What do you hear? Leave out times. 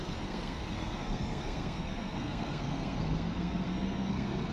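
Bus engine running under a steady wash of vehicle noise.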